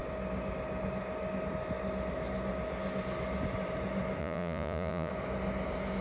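Diesel freight locomotive engine running steadily, a low drone with a steady whine above it.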